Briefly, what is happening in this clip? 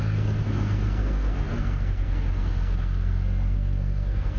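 City street traffic: vehicle engines running steadily close by, a continuous low hum.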